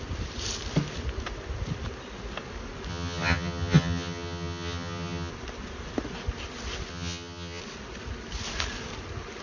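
Honey bees buzzing steadily around an open hive, with the occasional bee passing close by. A sharp knock sounds about three and a half seconds in, along with a few faint clicks.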